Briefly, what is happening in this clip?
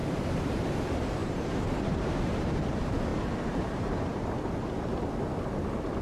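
Steady rushing noise of wind and rain, with wind buffeting the microphone.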